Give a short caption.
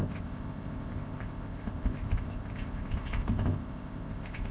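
Computer keyboard typing: irregular keystroke clicks in short runs, over a steady low hum.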